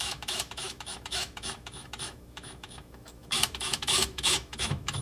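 Small cordless driver running screws into a plastic refrigerator pivot block: rapid mechanical clicking in two runs, the second starting about three and a half seconds in.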